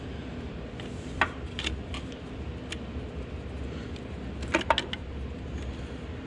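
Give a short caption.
Steady low hum under scattered light clicks and metallic clinks of handling in a small workshop.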